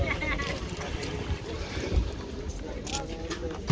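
Wind rumbling on the microphone over the background chatter of people, with one sharp knock near the end.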